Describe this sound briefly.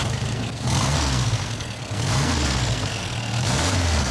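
The four-cylinder 1.8-litre engine of a 1977 Dodge 1500 GT100.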